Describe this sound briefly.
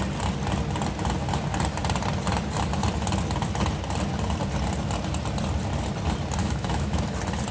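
Drag cars' engines idling with a steady low rumble while staged at the starting line.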